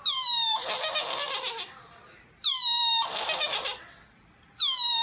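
A woman imitating a horse's whinny with her voice, three times, about two seconds apart. Each call opens with a high cry that slides down in pitch, then breaks into a rough, quavering trill.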